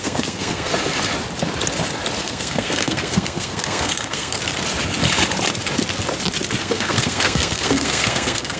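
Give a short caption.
A herd of goats in a pen, bleating.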